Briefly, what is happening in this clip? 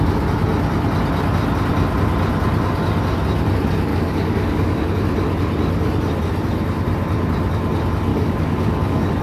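Diesel engine of a 340 hp JAC tractor-trailer running steadily.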